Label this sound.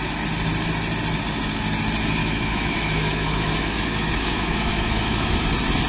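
tractor engine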